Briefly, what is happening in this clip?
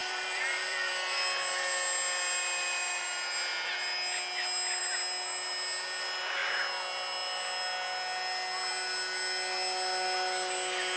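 Electric motor and propeller of a foam RC F-22 model jet whining steadily in flight, with small shifts in pitch as the throttle and passes change.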